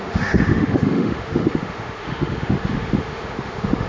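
A crow cawing once, about half a second in, over an irregular low rumble with thumps.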